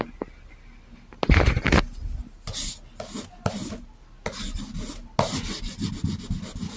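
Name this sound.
paper rubbing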